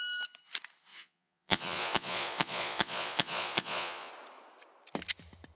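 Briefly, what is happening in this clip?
A shot timer's start beep.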